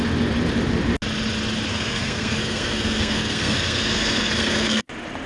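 Outdoor street noise with a steady low engine hum from a nearby vehicle, breaking off abruptly at about half a second in and again near the end.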